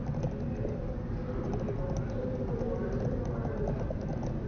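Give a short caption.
Computer keyboard being typed on: irregular runs of key clicks as numbers and an e-mail address are entered, over a low steady room hum.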